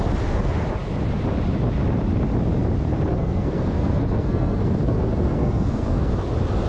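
Wind buffeting the microphone, a steady low rumble over the wash of breaking surf.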